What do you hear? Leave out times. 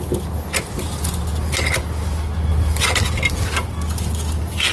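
Scattered faint clicks and scrapes of a screwdriver working against the front strut assembly and its fittings of a 2006 Nissan Sentra during strut removal, over a low steady hum.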